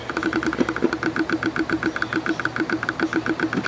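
Camera lens autofocus motor buzzing in a fast even pulse, about eight a second, while it hunts for focus. It ends near the end with one sharp click.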